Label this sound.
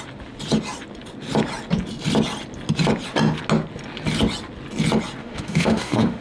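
knife chopping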